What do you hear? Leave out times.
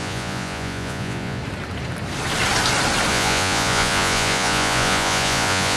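Steady rain pitter-pattering on a window pane.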